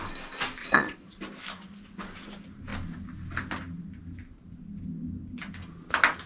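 Footsteps crunching and scraping on rubble and broken debris over a concrete floor inside a small concrete bunker room. They come as irregular crunches and knocks, the sharpest at the start, about half a second in, and near the end.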